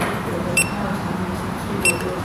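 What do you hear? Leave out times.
Wrist pager watch beeping as its side keys are pressed: five short, high key-press beeps at uneven intervals.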